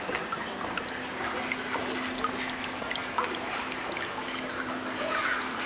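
Water pouring and trickling into a swimming pool, with many small splashing ticks and a steady low hum from about a second in until near the end.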